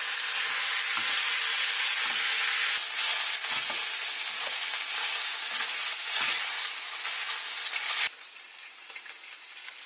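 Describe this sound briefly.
Pork and onions in a spicy red pepper sauce sizzling in a frying pan as they are stir-fried, with utensils clicking and scraping against the pan.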